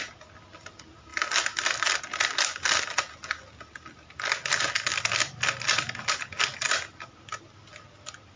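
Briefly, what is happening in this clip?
A plastic 3x3 Rubik's cube being turned by hand during a solve.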